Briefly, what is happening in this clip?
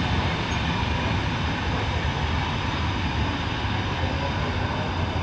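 A train running along the track: a steady, even rumble of wheels on rails that holds at the same loudness throughout.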